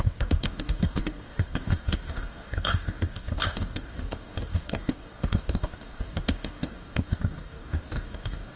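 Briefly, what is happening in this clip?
Computer keyboard being typed on continuously through a touch-typing sentence drill: a fast, uneven run of key clicks and dull thumps.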